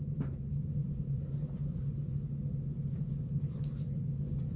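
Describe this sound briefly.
A steady low hum, with faint scattered rustles and soft taps from a fabric hand puppet being handled.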